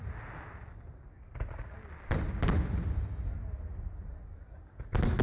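Aerial firework shells bursting: two loud bangs a few tenths of a second apart about two and a half seconds in, then a quick run of about five bangs near the end, with fainter crackling between.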